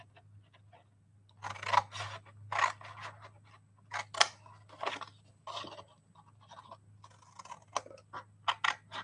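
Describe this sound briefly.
Scissors cutting through thick patterned paper in a run of short, irregular snips, with a couple of quieter pauses between bouts of cutting.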